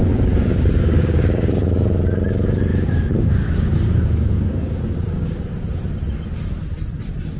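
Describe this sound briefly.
Motor vehicles passing on a road.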